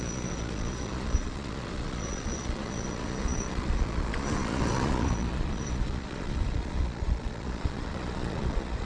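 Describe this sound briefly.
A Toyota Hilux pickup driving slowly close ahead, its engine and tyres running on the wet road, mixed with steady wind rumble on the camera of a moving bicycle.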